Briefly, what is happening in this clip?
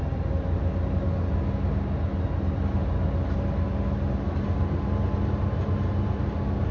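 Volvo B7TL double-decker bus under way, heard from the upper deck.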